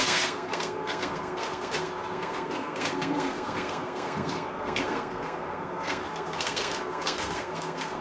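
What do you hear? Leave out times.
Small household items and packets being handled.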